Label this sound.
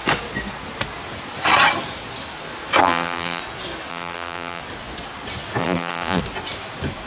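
hammering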